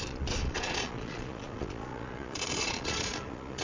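Small plastic Kre-O building bricks clicking and rattling against each other and the wooden tabletop as a hand sorts through loose pieces, in a few short bursts.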